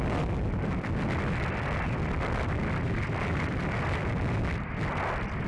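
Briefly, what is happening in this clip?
Heavy wind buffeting on a helmet camera's microphone during a fast downhill mountain-bike descent on a dirt track, with frequent knocks and rattles from the bike over the rough ground.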